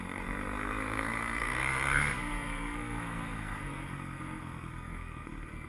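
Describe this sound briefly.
Dirt bike engine heard from on board while riding a gravel trail.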